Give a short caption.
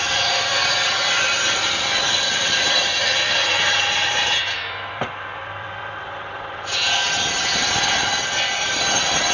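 Large bench-mounted circular saw ripping palm wood.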